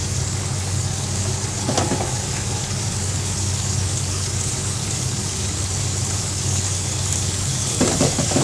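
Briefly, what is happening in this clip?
Paneer cubes deep-frying in a basket fryer: hot oil sizzling over a steady low hum, with a few short louder bursts.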